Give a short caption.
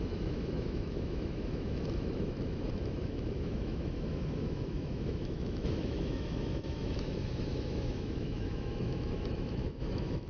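Motorcycle riding at speed, heard from a camera on the bike: heavy wind rush over the microphone covers the engine's steady note.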